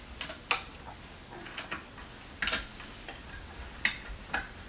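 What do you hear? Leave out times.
Light, scattered clicks and taps of wooden crib parts being handled and fitted together during assembly, at uneven intervals.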